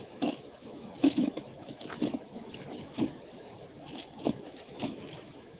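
Steel ice chisel jabbed down into an ice-fishing hole to break up the ice in it: a run of irregular sharp metallic clinks and crunches, roughly one every half second to second.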